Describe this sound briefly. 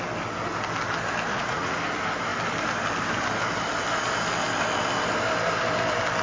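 KATO N-gauge Tokyu 5000 series model train running past on its track, a steady motor whir and wheel rumble.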